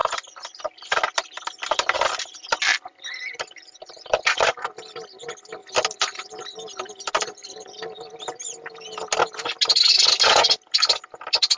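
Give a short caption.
Rattling, clicking and scraping of a plastic spin-dryer housing and its parts as they are handled and fitted back together.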